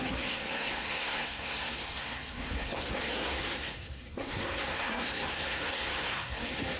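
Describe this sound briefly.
Loose river stones clinking and crunching underfoot in irregular clicks as someone walks over a rock-edged drain.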